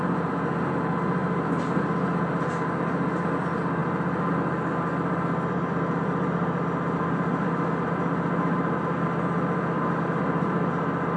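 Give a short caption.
Steady running noise of the Tango Aomatsu diesel railcar heard inside the cabin as it travels at an even pace: a constant drone with a thin whine, and a few faint ticks.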